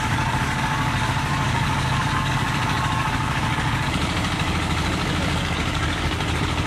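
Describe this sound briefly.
An engine running steadily, a low hum with an even, unchanging pitch. Its level and tone shift abruptly a few times.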